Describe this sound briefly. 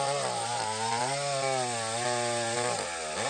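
Two-stroke chainsaw running under load, cutting into a coconut palm trunk. Its engine pitch dips and recovers as the chain bites.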